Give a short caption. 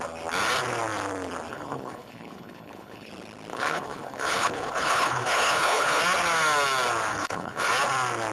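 Tuned car's engine revved repeatedly while parked, its pitch climbing and falling several times.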